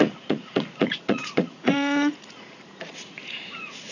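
A quick, uneven run of about eight light clicks or taps over the first couple of seconds, then a short, steady, hummed "mm" from a child while tasting the food.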